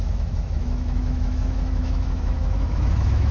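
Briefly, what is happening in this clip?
The 345 gas V8 of a 1966 International 1700 grain truck running at idle.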